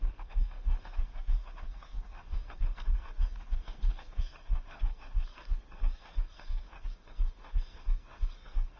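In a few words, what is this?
footsteps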